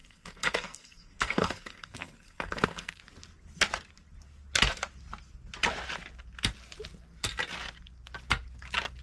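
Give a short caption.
Metal shovel and hoe blades digging into stony soil: irregular scrapes and chops, with stones clinking against the steel.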